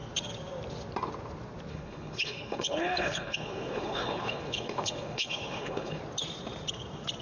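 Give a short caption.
Tennis rally on a hard court.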